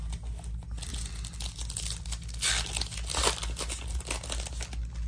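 Hands tearing open the sealed plastic wrapper of a Topps Chrome trading card pack, the wrapper crinkling and ripping, loudest in the middle.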